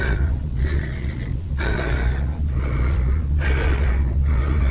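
A woman breathing hard and rhythmically in and out, about one breath a second, from the exertion of a set of lunges. A steady low hum runs underneath.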